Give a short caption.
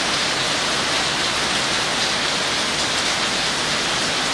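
Steady rain falling on leaves: a dense, even hiss of drops.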